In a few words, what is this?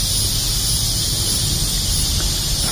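insects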